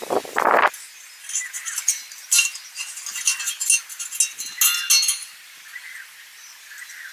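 Metal being handled: a short scrape just under a second in as the cut steel LPG cylinder is moved, then scattered light clinks and taps as a steel plate is set on it and marked out.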